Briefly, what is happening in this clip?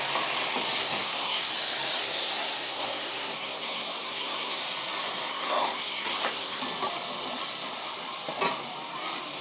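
Chicken pieces sizzling as they brown in a pot with peppers and onion, with a metal spoon scraping and clicking against the pot now and then as the pieces are turned.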